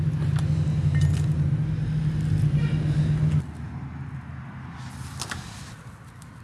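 A steady low motor hum, like an engine running, that cuts off suddenly a little under three and a half seconds in. It is followed by faint rustling and a few light clicks.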